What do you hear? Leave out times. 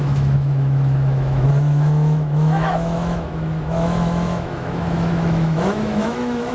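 In-car sound of a VW Lupo race car's engine under hard driving.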